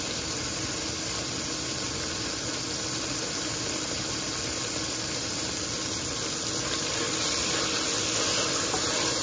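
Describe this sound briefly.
Sliced onions and green chillies sizzling steadily in hot oil in a pan with freshly added soy sauce.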